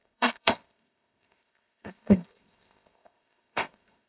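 Foil wrapper of a 2022 Panini Luminance football card pack being torn open by hand: short crinkling rips, two close together, two more about two seconds in, and one near the end.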